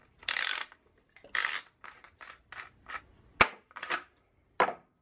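Parts of a Remington 11-87 semi-automatic shotgun being handled: a string of short metal scrapes and clicks, with one sharp click a little past halfway that is the loudest.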